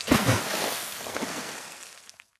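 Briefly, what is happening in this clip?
Water rushing and splashing as a giant sea monster's tentacle surges out of the sea.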